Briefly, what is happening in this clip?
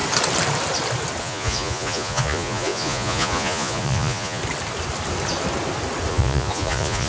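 Sea water lapping and trickling among shoreline rocks, a steady low wash with scattered small clicks.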